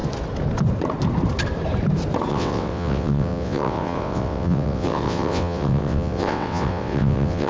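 Tennis rally on a carpet court: the ball struck back and forth by the rackets with sharp pops about every second and a half, with quieter bounces and knocks in between.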